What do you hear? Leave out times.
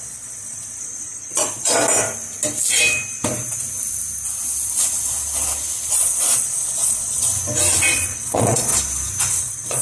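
A steel perforated spoon clinks and scrapes on an iron tawa while a spinach paratha sizzles on it. Under the steady sizzle there are repeated small knocks.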